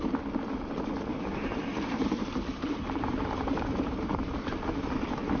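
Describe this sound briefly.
Mountain bike rolling down a rough singletrack: tyres on dirt, stones and dry leaves, with a constant rattle and many small knocks from the bike over the bumps.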